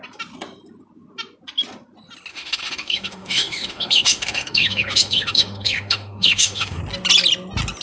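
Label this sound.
budgie chicks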